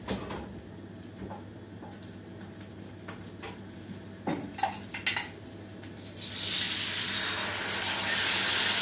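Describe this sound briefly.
Home-made tomato passata poured into a frying pan of hot garlic oil.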